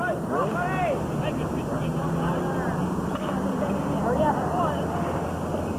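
Indistinct distant voices of baseball players and spectators calling out and chattering, over a steady low hum.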